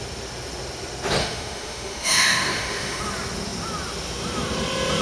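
Blue Keikyu electric train starting to pull away from a platform: a knock, then a loud burst of hissing air about one and a half seconds in, followed by a faint wavering whine and a steady motor tone that grows as it gets moving.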